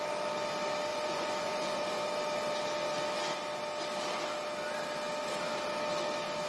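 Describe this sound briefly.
CNC hydraulic tube-punching machine running with a steady machine whine.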